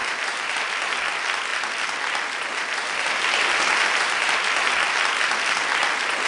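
Crowd applause: many hands clapping steadily, swelling a little about halfway through.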